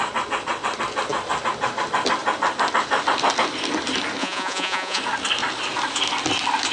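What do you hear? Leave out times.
The DCC sound decoder of a Hornby Large Prairie 61XX model steam tank locomotive, playing steam exhaust chuffs through its small speaker as the model runs.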